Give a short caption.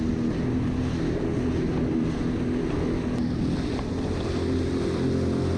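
Personal watercraft (jet ski) engine running under way.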